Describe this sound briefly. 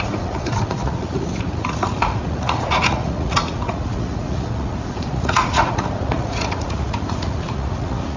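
A thin stir stick scraping and clicking against the inside of a plastic cup as the last of the resin is scraped out, in scattered small strokes.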